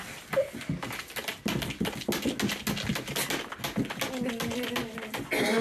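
A cat's claws scrabbling and clicking on the slick floor and sides of a plastic storage bin as it scrambles about, a rapid, irregular patter of scratches. A drawn-out voice joins in from a little past the middle and is loudest near the end.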